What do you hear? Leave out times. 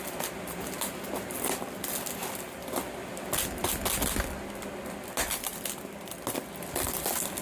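Clear plastic air-column cushion packaging crinkling and rustling as it is handled and pulled at, with many sharp crackles.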